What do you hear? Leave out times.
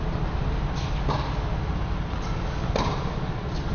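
Tennis rally on a hard court.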